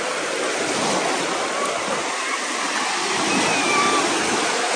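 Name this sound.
surf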